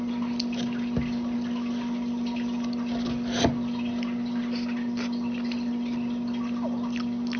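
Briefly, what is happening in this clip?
A steady low hum under faint, scattered small clicks from a metal spoon scooping soft ice cream out of a paper pint container while it is eaten.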